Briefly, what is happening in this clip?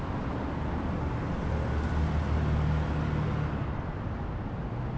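City street traffic: a steady wash of passing cars.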